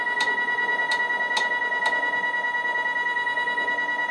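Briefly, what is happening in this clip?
570 oz-in stepper motor driving the sawmill head up through a 40:1 gearbox and chain: a steady high-pitched whine with a fast pulsing, and a few light clicks.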